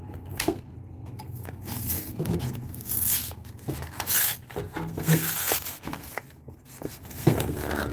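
Cardboard and paper packaging of a Pokémon card box being torn and peeled open by hand: several separate rips and rustles, the loudest in the middle.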